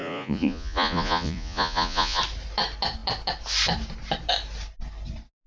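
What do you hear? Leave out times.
Goats bleating loudly, several calls.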